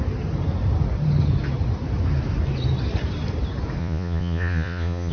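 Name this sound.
bird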